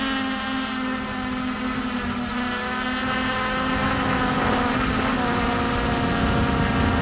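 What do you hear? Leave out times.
Brushless motors and propellers of a Hubsan X4 H501S quadcopter whining steadily in flight, heard close up, their pitch wavering slightly as the motors adjust.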